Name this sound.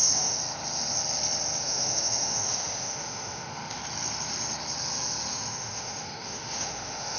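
string trimmer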